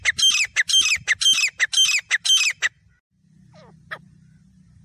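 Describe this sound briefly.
Grey francolin calling: a loud, rapid string of sharp, high-pitched repeated notes.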